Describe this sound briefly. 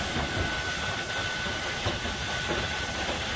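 Steady roar of airport apron machinery around a parked airliner.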